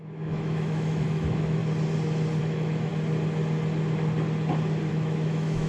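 A steady low machine hum with a constant low tone, with a faint tick or two.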